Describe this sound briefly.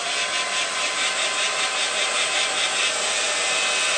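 Handheld hair dryer running steadily on wet hair, a constant rush of air with a thin steady whine.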